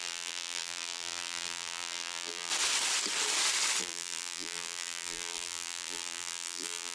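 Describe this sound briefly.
Loud, steady sizzling of chopped tomatoes frying in hot oil in an iron wok over a wood fire, stirred with a metal ladle.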